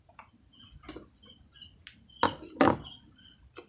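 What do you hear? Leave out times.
Crisp crunching of firm, unripe Indian mango being cut and bitten.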